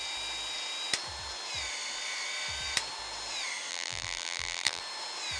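Milwaukee cordless PEX expansion tool running continuously as it expands the end of PEX-A pipe, its motor pitch dipping several times under load. A sharp click comes roughly every two seconds, three times in all.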